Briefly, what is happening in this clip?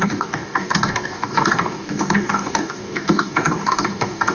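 Typing on a computer keyboard.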